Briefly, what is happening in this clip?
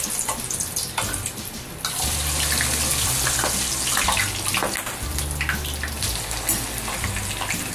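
Raw potato pieces sizzling and crackling as they are lowered into very hot frying fat in a steel pot.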